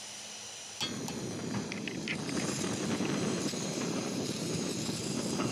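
Primus gas canister stove hissing with unlit gas, then a sharp igniter click about half a second in as the burner lights and goes on burning with a steady rushing flame sound, with a few more clicks soon after.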